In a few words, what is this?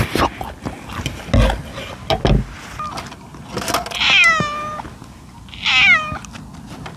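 cat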